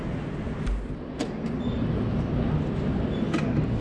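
Go-kart motors running with a steady low hum, with a few sharp clicks and knocks.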